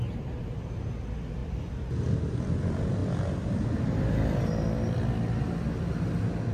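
Steady rumble of city road traffic, a little louder around the middle, that cuts off abruptly just before the end.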